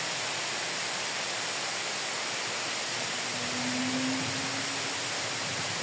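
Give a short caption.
Reservoir water overflowing the crest of a curved masonry dam and pouring down its face into the basin below: a steady, heavy rush of falling water.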